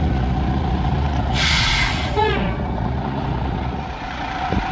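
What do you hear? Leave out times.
Cabover semi tractor's diesel engine running.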